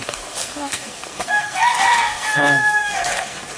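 A rooster crowing once, about one and a half seconds in: one long call held at a steady pitch for nearly two seconds, with a few short calls before it.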